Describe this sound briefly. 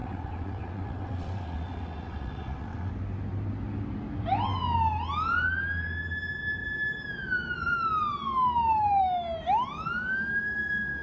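Fire truck siren wailing.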